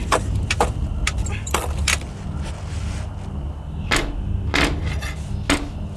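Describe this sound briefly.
A steady low rumble with a series of sharp clicks and rattles scattered over it.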